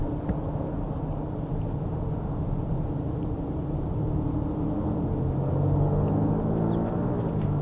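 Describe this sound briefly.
Low, steady drone of a distant engine.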